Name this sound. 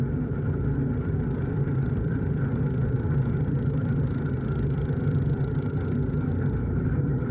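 corn chopper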